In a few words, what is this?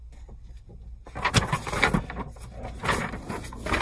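paper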